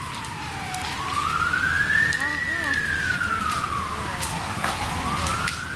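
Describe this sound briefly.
An emergency vehicle siren in a slow wail.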